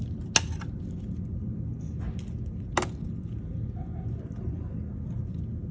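Two sharp metallic clicks about two and a half seconds apart, metal dissecting instruments knocking against the stainless steel tray, over a steady low hum.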